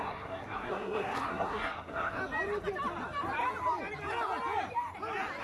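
Several people talking loudly over one another, their voices overlapping without a break.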